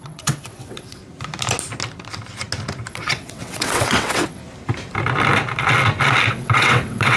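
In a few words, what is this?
power tool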